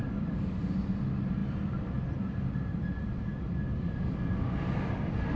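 CSX double-stack intermodal freight train rolling past: a steady rumble of wheels on rail, with a faint high tone coming and going above it, swelling a little near the end.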